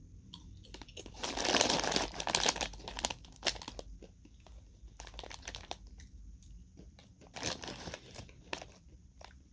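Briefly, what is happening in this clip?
A crinkly plastic snack bag of banana chips rustling in several bursts as it is handled, with crunching and chewing of the dried banana chips in between.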